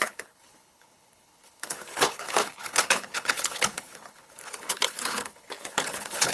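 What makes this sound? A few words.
plastic toy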